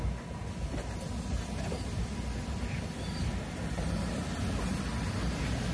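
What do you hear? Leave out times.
Amtrak Cascades Talgo passenger cars rolling past at close range.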